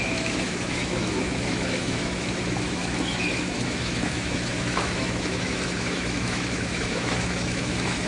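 Steady rush of running water with a low hum underneath, and a faint tick near the end.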